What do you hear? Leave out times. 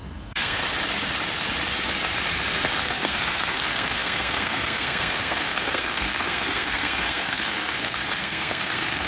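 Pork belly slices sizzling on a hot griddle pan, a steady dense hiss.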